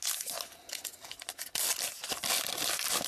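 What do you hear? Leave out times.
A 2018 Topps Gypsy Queen baseball card pack's paper wrapper being torn open by hand, with crinkling and ripping.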